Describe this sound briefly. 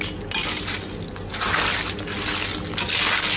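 Water snails in their shells being stirred in a metal pan with a metal spoon. The shells clatter against each other and the pan in repeated stirring strokes.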